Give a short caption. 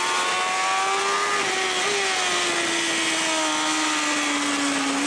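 BMW S1000RR's inline-four engine at racing speed, heard onboard over rushing wind.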